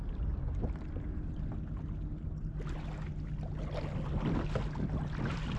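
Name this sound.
kayak paddle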